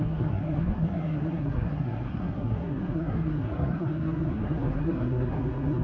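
Jet engines of a four-engined Boeing 747 freighter running at taxi power as the aircraft rolls slowly: a steady, even drone with low hums held under it.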